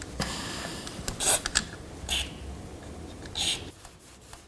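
Aerosol contact cleaner (DeoxIT) hissing in short sprays onto the set's potentiometers to clean them, with rubbing and handling noises from the chassis. The first spray lasts about a second, and a few shorter ones follow.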